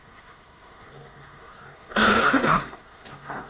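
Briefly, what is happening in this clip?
Steady hiss of recording noise with a thin high whine and a few faint clicks.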